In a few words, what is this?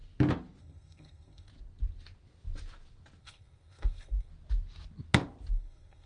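lunch box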